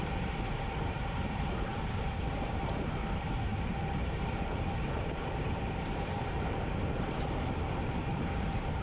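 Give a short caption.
Wind rushing over a bike-mounted action camera's microphone while a bicycle is ridden at speed: a steady, loud rumble with a constant thin whine running through it.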